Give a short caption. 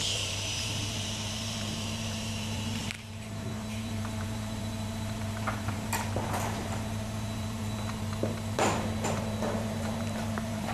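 A steady low hum runs throughout.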